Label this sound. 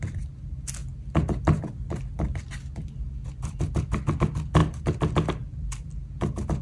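gold leaf handling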